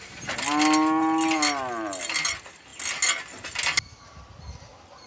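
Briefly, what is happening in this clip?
Cattle mooing.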